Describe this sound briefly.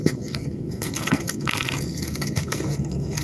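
Hands crumbling clumps of dry sand and letting the grains trickle through the fingers: soft grainy crunching with scattered sharper crunches.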